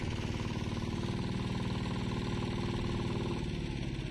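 A small engine running steadily with a rapid knocking beat, easing off a little about three and a half seconds in.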